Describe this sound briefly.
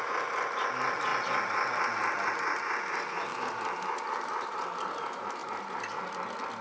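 Garden-railway model train, a diesel switcher pulling a line of freight cars, running past close by with a steady whine and the clicking rattle of its wheels on the track.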